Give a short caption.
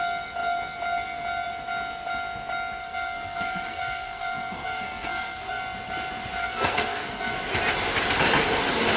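A railway level-crossing warning bell rings in a steady repeating pattern.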